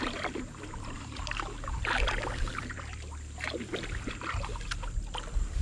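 Kayak paddle strokes dipping and pulling through calm water: irregular splashes and drips, a few each second.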